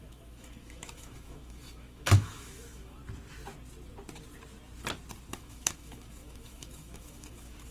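Trading cards being handled: soft clicks and rustles of cards and plastic sleeves, with one louder thump about two seconds in, over a low steady hum.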